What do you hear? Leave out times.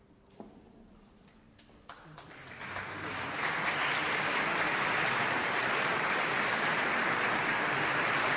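Concert audience applauding.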